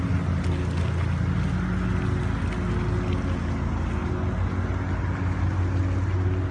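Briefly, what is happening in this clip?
Pool water features running: deck jets and a bubbler splashing into the pool, a steady trickling and pouring of water. Under it runs a steady low hum.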